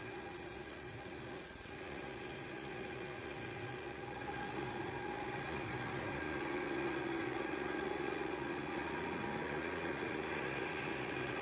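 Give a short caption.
Metal lathe turning and cutting a steel bar: a steady machine hum under a constant high-pitched whine.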